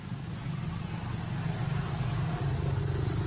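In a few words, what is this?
engine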